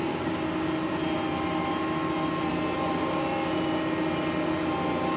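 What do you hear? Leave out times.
Doosan DX225LCA hydraulic excavator working: its diesel engine running steadily under load.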